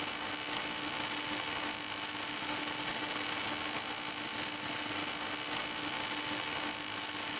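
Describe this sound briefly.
Welding arc of an HK-11W automatic pipe welding machine burning steadily along a pipe seam: an even hiss with a constant hum underneath, unbroken throughout.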